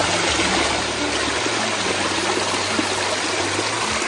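Shallow stream water running and splashing over rocks in small cascades, a steady rushing.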